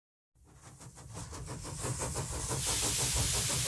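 Steam engine exhaust beats, rapid and even, fading in from silence and growing steadily louder, with a hiss of steam joining about three seconds in.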